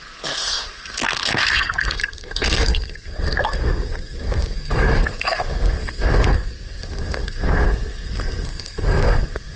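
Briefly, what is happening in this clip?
Sea water sloshing and splashing against a swimmer's waterproof camera as it rides the surface, with sharp drip-like ticks.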